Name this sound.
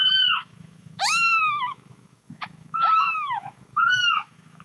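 kitten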